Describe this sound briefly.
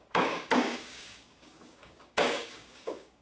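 Drop-and-lock laminate planks being handled and fitted over plastic dimpled underlayment: planks sliding and rubbing, with scattered knocks and clicks as the boards are set down and their joints pressed into place.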